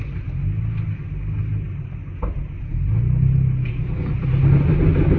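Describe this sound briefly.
Off-road vehicle's engine crawling slowly over a rocky trail, heard from inside the cab: a low rumble that swells and eases with the throttle, with a few sharp knocks.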